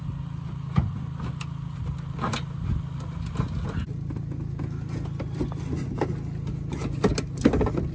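Scattered clicks and knocks of plastic and hand tools as a washer fluid reservoir and its pump are worked loose in a truck's engine bay, over a steady low hum.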